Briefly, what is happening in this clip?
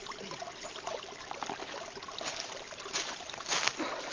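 A small forest spring trickling and splashing over wood as water pours into a plastic bottle held under the flow.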